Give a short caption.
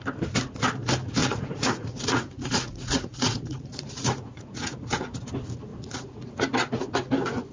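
Kitchen knife dicing an onion on a wooden chopping board.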